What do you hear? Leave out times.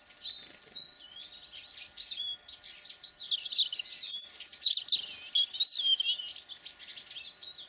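Small songbirds singing and calling.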